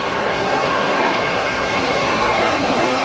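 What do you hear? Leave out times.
Steady machinery hum with several constant tones, as of large fans or motors running.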